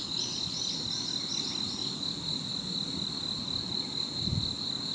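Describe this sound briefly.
An insect trilling steadily, one high, fast-pulsing note that goes on without a break.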